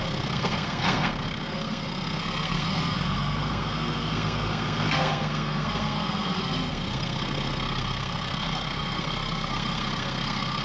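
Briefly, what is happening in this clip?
A vehicle engine idling steadily.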